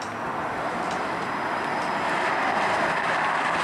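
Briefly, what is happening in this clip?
Street traffic with a Flexity Outlook low-floor streetcar approaching on its rails.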